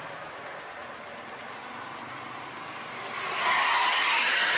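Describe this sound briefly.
Toll-road traffic passing at speed: a steady hiss of tyres and engines.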